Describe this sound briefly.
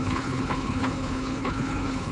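JCB 3DX backhoe loader's four-cylinder diesel engine running steadily under hydraulic load while digging and swinging soil, its pitch dipping briefly now and then. A few sharp clunks stand out.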